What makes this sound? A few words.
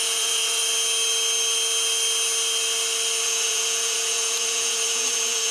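vacuum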